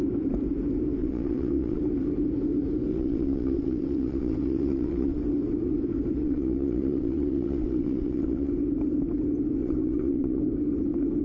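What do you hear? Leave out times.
Steady rush of wind and rolling noise picked up by a camera riding on a moving bicycle, a loud unchanging hum with a low rumble under it.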